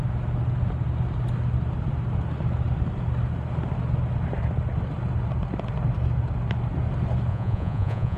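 Steady low drone of a car's engine and road noise, heard from inside the cabin, with a few faint soft clicks.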